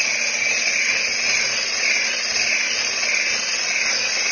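Electric hand-held stick blender with a whisk attachment running steadily, whisking eggs and sugar in a glass bowl: an even whirring hiss.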